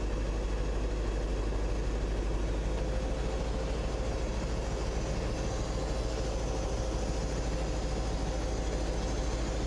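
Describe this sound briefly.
Scania 143M's V8 diesel engine running steadily at a constant speed: a deep, even drone with a faint steady whine on top.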